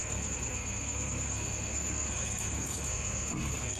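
An insect's steady, high-pitched pulsing trill over a low hum, with faint handling of pliers and wire about three and a half seconds in.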